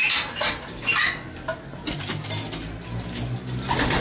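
Homing pigeons shifting on the wire-mesh floor of their loft: several light metallic clicks and taps, most of them in the first second and a half, over a faint low hum.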